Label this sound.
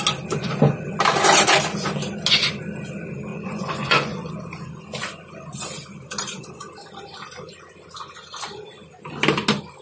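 kitchen utensils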